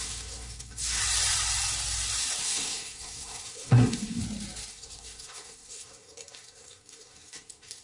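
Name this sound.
frying pan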